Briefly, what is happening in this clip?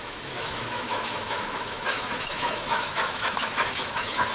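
English springer spaniel search dog panting rapidly while it works, a fast, uneven run of short breaths.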